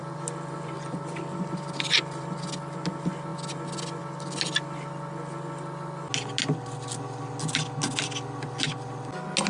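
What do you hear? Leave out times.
Knife cutting vegetables on a wooden cutting board.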